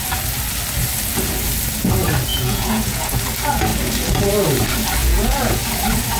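Garlic butter sauce with scallion and carrot sizzling in a frying pan while a slotted metal spatula stirs and scrapes through it. A few sharp clicks of the spatula against the pan, the loudest about three and a half seconds in.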